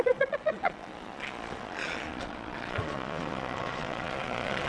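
Mahindra Scorpio SUV driving up and approaching, its engine and tyre noise growing steadily louder from about a second in. Brief voices at the start.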